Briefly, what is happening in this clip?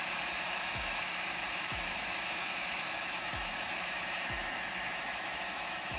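Visuo folding quadcopter drone's small electric motors spinning on a table with the propellers removed.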